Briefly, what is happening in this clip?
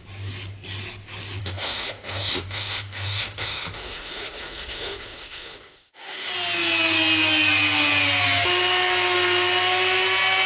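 A strip of fine sandpaper pulled back and forth around a wooden knife handle, a quick run of rubbing strokes.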